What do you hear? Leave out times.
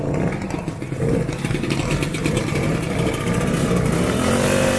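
Classic motor scooters idling and pulling away one after another.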